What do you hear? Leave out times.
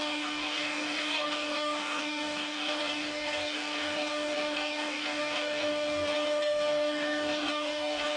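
CNC router spindle running steadily with a constant whine as its bit carves a relief pattern into a wooden door panel, with higher tones coming and going as the cut changes.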